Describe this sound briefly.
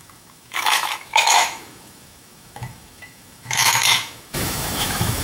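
Ice cubes clinking and sliding in a drained glass tumbler as it is tipped and set back down.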